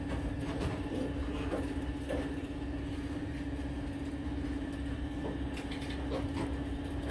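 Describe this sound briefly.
Scattered light clicks and taps of plastic switch parts and small metal nuts being handled and fitted by hand, over a steady machine hum.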